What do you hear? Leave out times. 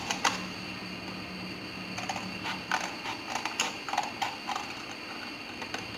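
Scissors snipping through a thin plastic bottle: a run of irregular, sharp cutting clicks.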